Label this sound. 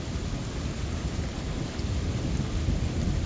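thunderstorm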